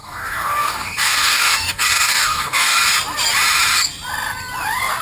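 Caged parrot giving four harsh screeches in quick succession, with a few faint chirps around them. The screeches are a fright call: the bird is frightened.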